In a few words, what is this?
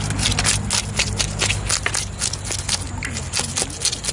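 fish scaling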